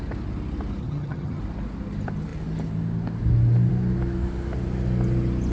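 A car driving along the street close by, its engine running with a steady hum that swells sharply about three seconds in as it draws near, over general street rumble.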